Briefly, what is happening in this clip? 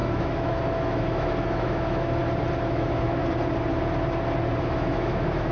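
Universal U650 tractor's four-cylinder diesel engine running steadily under heavy load while pulling a plough through deep ploughing.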